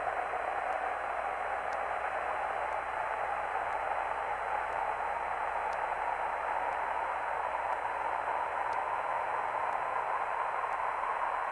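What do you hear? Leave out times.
Radio-link hiss from the Apollo 16 lunar module's open microphone, with a hissing tone that rises slowly and steadily in pitch throughout. The narrator is 99% sure this is the sound of the ascent engine firing as the ascent stage climbs away from the Moon.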